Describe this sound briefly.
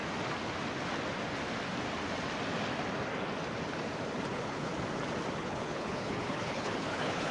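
Fast mountain river rushing and splashing over rocks and boulders: a steady roar of white water.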